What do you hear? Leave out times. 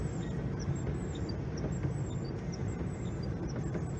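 Steady road and engine noise heard inside a moving car's cabin, with tyre hiss from the wet road.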